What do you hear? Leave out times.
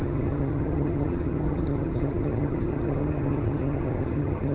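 Steady low rumble of a vehicle travelling along a road at about 40 km/h.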